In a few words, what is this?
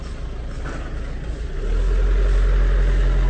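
vehicle engine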